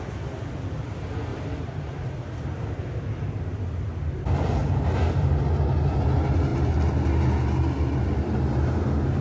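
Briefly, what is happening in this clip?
Pack of dirt late model race cars running around the track, a dense engine rumble.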